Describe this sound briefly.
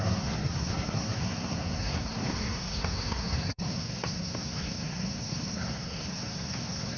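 Steady chorus of insects trilling in two high bands, with a low steady hum underneath.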